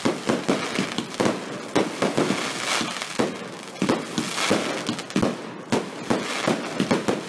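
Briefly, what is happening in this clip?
Aerial fireworks display.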